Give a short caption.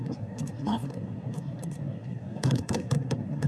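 Scattered clicks, knocks and rattles of hand tools and parts being handled while the steering wheel and airbag assembly are taken apart.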